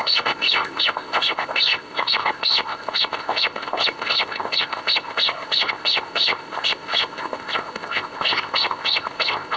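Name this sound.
partridge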